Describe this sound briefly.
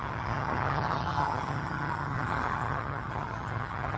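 Road traffic passing.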